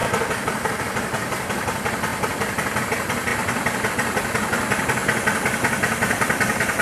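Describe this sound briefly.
A 4-inch-scale live-steam Fowler traction engine running along a road, its exhaust chuffing in a fast, even beat.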